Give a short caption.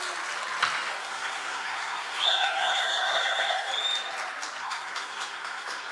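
Audience applauding and cheering.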